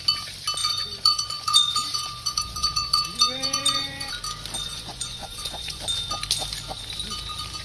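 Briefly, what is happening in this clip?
A herd of cattle and goats on the move: small bells clinking over and over as the animals walk.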